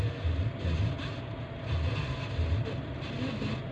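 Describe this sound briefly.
Heavy diesel machinery running.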